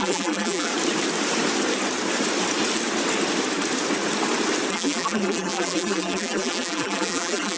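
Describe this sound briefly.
Steady, unchanging rushing water sound like heavy rain, the background bed of a subliminal affirmation track.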